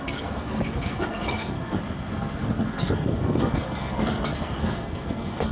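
Pakistan Railways passenger train (Hazara Express) rolling along the track, heard from an open carriage window: steady running noise with the wheels clicking irregularly over the rails.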